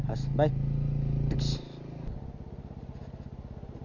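Motorcycle engine running at low revs, louder in the first two seconds and then softer, with a short sharp noise a little before the middle.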